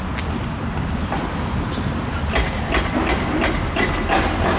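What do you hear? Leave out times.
Footsteps on concrete paving slabs.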